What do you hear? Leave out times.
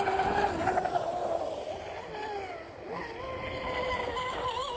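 Pro Boat Blackjack 42 RC catamaran's brushless motor whining at high speed across the water.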